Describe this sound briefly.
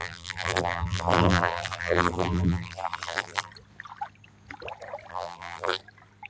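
Water splashing and sloshing in irregular surges, with short lulls between them, over a steady low hum.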